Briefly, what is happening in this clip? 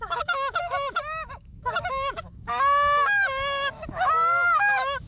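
Goose call blown by hand in practice: quick runs of short honks and clucks, broken by a couple of brief pauses.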